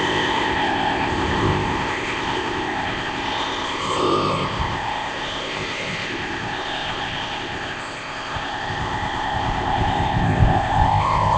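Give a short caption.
DJI FPV drone's motors and propellers whining steadily in flight, the pitch wavering with the throttle.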